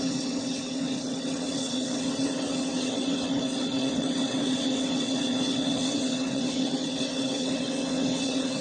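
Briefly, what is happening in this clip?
An electric air blower on a metal-melting furnace, running steadily: a constant rushing hum with a low steady tone and a faint higher whine.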